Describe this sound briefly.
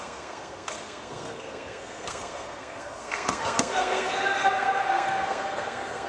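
Badminton rally in a large hall: a quick run of sharp racket-on-shuttlecock hits.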